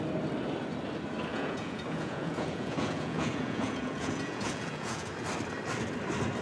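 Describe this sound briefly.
Freight cars of a long mixed freight train (autoracks, boxcars, centerbeam flatcars) rolling past at speed: a steady rumble of steel wheels on rail, with rhythmic clickety-clack.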